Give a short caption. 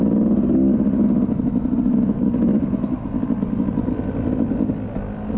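Dirt bike engine under way on a trail, rising and falling with the throttle, with a few brief lulls where the throttle is shut off.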